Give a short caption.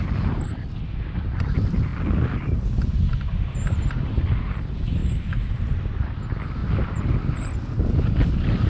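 Wind rushing over the microphone of a camera held out in flight under a tandem paraglider: a steady, loud, low buffeting rumble that rises and falls a little.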